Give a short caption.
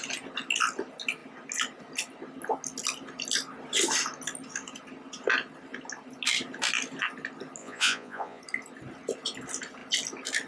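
Close-up wet eating sounds of fruit jelly and red grapes: a spoon scooping soft jelly from a plastic cup, with mouth smacks, slurps and chewing as a run of small wet clicks.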